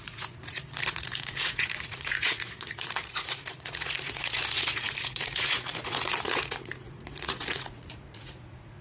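Crinkling and tearing of a baseball card pack's wrapper as it is ripped open and the cards are pulled out, dying away near the end.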